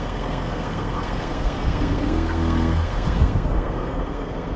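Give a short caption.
Mercedes-Benz Sprinter 4x4 van driving slowly on a dirt track, heard from outside the cab: steady engine hum under a constant rush of tyre and road noise.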